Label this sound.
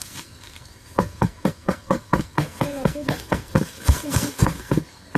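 chopping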